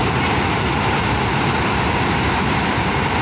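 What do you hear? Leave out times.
Steady rushing of water pouring down a large stepped fountain cascade, an even noise with no breaks.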